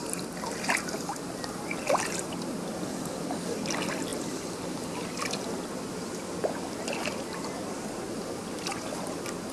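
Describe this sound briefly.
Double-bladed kayak paddles dipping into calm water.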